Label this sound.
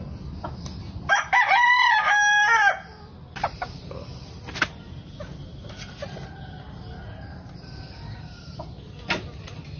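rooster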